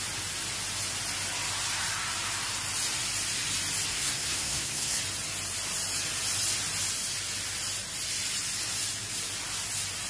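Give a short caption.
Powder loading conveyor and conical mixer running.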